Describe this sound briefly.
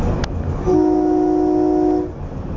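Silverliner V electric railcar's Nathan K3LA multi-chime air horn sounding the grade-crossing signal, long, long, short, long, over the steady rumble and clatter of the train running along the track.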